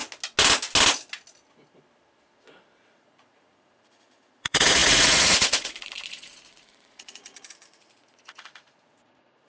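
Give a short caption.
Bursts of rapid full-auto fire from a Baikal Drozd CO2 BB machine gun, with BBs smacking into the cardboard target.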